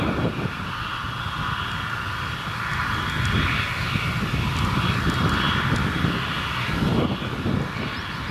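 Diesel engine of a narrow-gauge peat railway locomotive running steadily.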